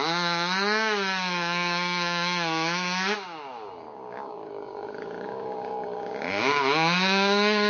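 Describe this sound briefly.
Two-stroke chainsaw cutting through a tree limb at high revs, its engine note wavering as the chain bites into the wood.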